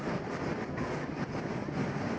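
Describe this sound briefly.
Moving passenger train heard from inside the coach: a steady, loud running rumble with continual rail clatter.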